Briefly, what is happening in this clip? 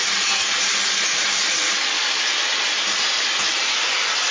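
Angle grinder with a cutting disc cutting into metal plate: a steady motor whine under the hiss of the disc on the metal.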